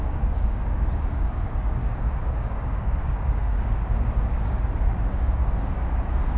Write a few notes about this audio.
A picnic table in Pendergrast Park. The soundscape here is a mix of heavy traffic sounds and bird calls. Other sounds can be heard throughout, such as the wind rustling dead leaves on a tree behind the recorder to the right. The traffic here is more prominent than it is in the woods. [Tascam Dr-100 Mkiii & Primo EM-272 omni mics]